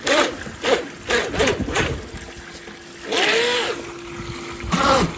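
Force1 Velocity H102 RC speedboat's small electric motor revved in a string of short throttle blips, each a quick rise and fall in pitch, with a longer rev about three seconds in. Water splashes and trickles from the pool's wall waterfall around the hull.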